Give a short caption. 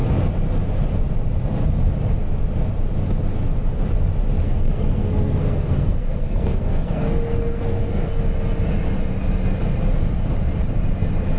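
Fully loaded truck's engine running steadily, with road noise, heard from inside the cab. A whine comes and goes several times over the rumble.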